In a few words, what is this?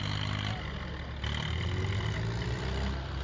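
tractor engine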